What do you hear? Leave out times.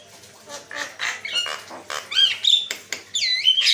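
Javan myna calling: a string of short harsh notes and clicks.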